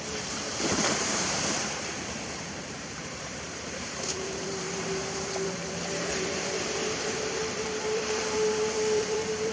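Sea waves washing on the shore, one breaking with a louder rush about a second in, over a steady hum.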